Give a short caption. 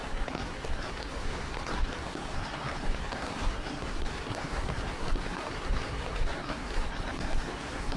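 Heavy rain pouring and pattering on hard surfaces, dense with small drop ticks.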